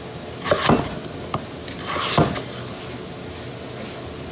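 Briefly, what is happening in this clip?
Large kitchen knife chopping raw potato on a wooden cutting board.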